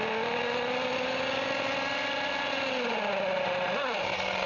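Nitro engine of a Losi 8ight 2.0 1/8-scale buggy spun up on an electric starter box and running, a steady whine that sags about three seconds in, then a quick dip and rise near four seconds in.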